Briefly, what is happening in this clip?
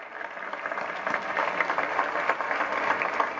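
Crowd applauding: a dense, steady patter of many hands clapping.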